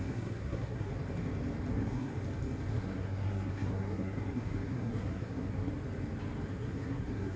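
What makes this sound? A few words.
lift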